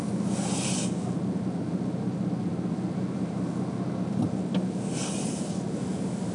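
A car driving, heard as a steady low road-and-engine hum, with a few brief hissing swells and two small knocks about four seconds in.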